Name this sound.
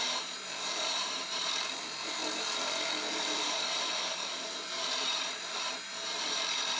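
wood lathe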